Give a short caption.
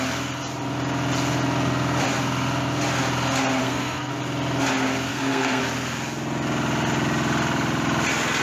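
Engine-driven corn stalk chopper running steadily.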